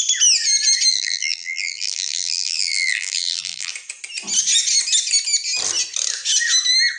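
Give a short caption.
Drongo singing a varied, continuous run of loud whistles, squeaks and quick rising and falling chirps.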